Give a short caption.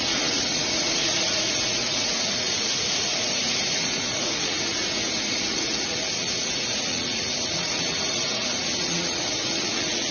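Industrial machinery running steadily.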